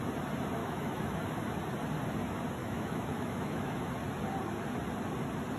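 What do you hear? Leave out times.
Nauyaca Falls: a large waterfall pouring onto boulders and the rapids below it, a loud, steady rush of water that starts abruptly and holds unchanged.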